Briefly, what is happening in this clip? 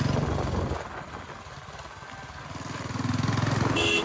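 Royal Enfield Bullet 350's single-cylinder engine, fitted with a short-bottle aftermarket silencer, pulling hard in three surges and easing off between them.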